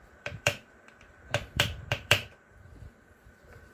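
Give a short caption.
A steel pick clicking against the steel-cased seal and barrel of a small hydraulic cylinder as the seal is being pried out.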